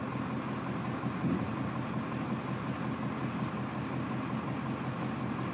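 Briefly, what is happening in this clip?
Semi tractor's diesel engine idling steadily.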